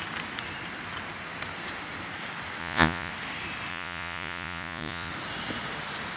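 DC Avanti sports car moving slowly past at low speed, its running gear a steady low noise, with one sharp knock about two and a half seconds in.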